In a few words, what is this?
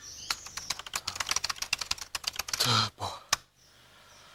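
computer keyboard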